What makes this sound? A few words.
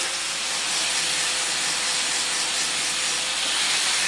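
angle grinder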